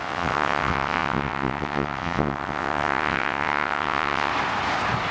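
Highway traffic passing at speed: a steady tyre-and-engine hiss that swells and eases as cars go by, with wind buffeting the microphone.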